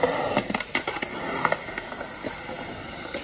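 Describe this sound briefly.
Skateboard wheels rolling on concrete, broken repeatedly by sharp wooden clacks of boards popping and landing.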